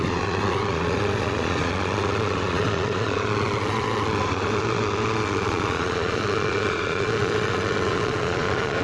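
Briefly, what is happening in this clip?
Tractor engine running steadily at a loud, even drone while a tow is being rigged to pull a vehicle up a slope.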